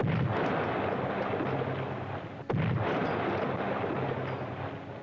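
Two underwater depth-charge explosions about two and a half seconds apart. Each starts suddenly with a deep blast and dies away slowly over a couple of seconds.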